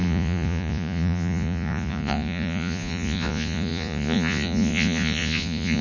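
Utensils scraping and clicking on ceramic plates as a ketoprak vendor mixes peanut sauce and cuts ingredients into the dishes, over a steady background hiss. There is one sharp click about two seconds in, then a run of light clicks and scrapes.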